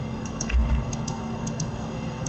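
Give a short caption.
Computer keyboard and mouse in use: four dull key strokes scattered through, with several pairs of light, sharp clicks in between.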